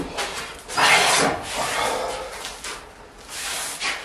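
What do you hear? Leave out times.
Hand plane shaving the top of an oak slab: several rasping strokes of uneven length.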